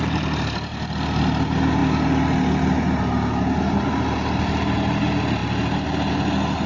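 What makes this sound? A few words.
tractor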